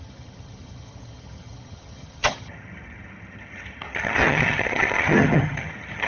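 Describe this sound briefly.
Hanwei 1881 Russian shashka cutting through a water-filled plastic bottle: the swish and sharp cut of the blade.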